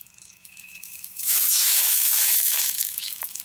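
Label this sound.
water on wok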